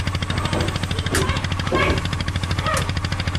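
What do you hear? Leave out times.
A boat engine chugging steadily in a rapid, even beat, with a couple of sharp clicks over it.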